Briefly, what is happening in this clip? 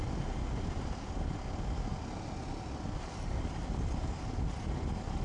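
Suzuki Gixxer SF 250 single-cylinder motorcycle riding along a road, its engine running under a heavy rush of wind over the helmet-mounted microphone.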